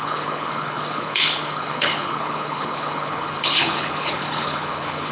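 A metal slotted spoon clinks sharply against a stainless-steel cooking pot a few times, once about one and a half seconds in, again about half a second later, then twice close together near the middle, as it spreads soaked rice through boiling stock. A steady hum runs underneath.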